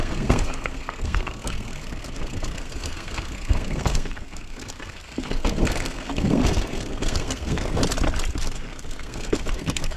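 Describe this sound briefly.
Bicycle in motion: a steady rumble of riding noise with many sharp rattles and clicks, swelling louder a few times.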